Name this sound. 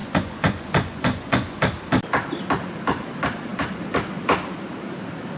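hammering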